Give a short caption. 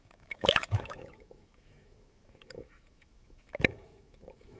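Underwater sound picked up by a diver's camera beneath the surface: water noise with scattered sharp clicks and knocks.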